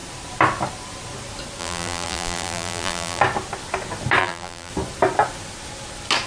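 Glass storage jars with wooden lids being set down on a countertop and a wooden lid lifted off and laid down: a handful of sharp clinks and knocks, with a quick cluster in the middle and a pair about four and a half seconds in.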